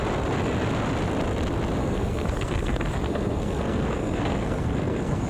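Honda Megapro single-cylinder four-stroke engine, swapped into a Yamaha Mio scooter, running steadily under way as the scooter is ridden along the road.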